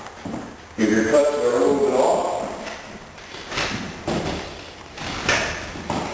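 A man's voice briefly, then a few separate knocks and thumps.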